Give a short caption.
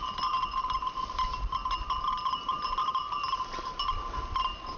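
Many sheep bells on a grazing flock jingling together: a steady ringing jangle of bells of similar pitch, scattered with short clinks.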